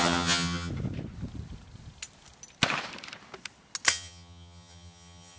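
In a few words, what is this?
shotgun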